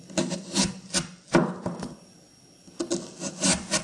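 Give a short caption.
Raw potato and winter melon being cut with a knife and peeled with a hand peeler, close up: runs of crisp slicing strokes and stretches of dense scraping, changing abruptly several times.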